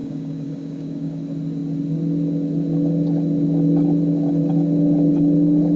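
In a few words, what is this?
engine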